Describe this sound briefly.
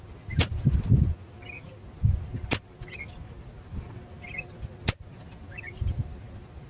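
Weihrauch HW100T PCP air rifle firing .22 pellets.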